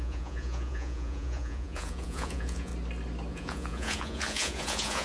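Crinkly chip bag being handled: a run of soft crackles and crinkles that grows louder about three and a half seconds in, over a low steady room hum.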